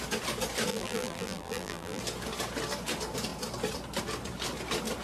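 Wire whisk beating flour-and-milk crepe batter in a stainless steel bowl: a rapid, even run of clicking strokes against the metal, whisking the lumps out.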